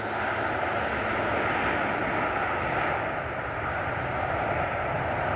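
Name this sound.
jet engine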